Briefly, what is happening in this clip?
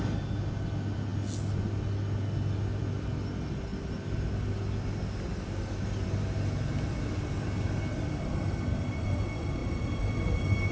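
Régio2N double-deck electric train moving along the platform with a steady low hum and rumble.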